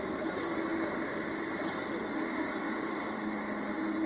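A steady, muffled rushing noise with a faint low hum, cut off above the mid range, typical of an old videotape soundtrack played back and re-recorded.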